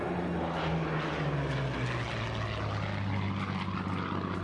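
Hawker Hurricane's Rolls-Royce Merlin V12 engine flying past, its pitch dropping as it goes by and then holding steady.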